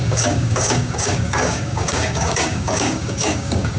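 A string of sharp, irregular clicks and knocks, about three a second, over a steady low hum.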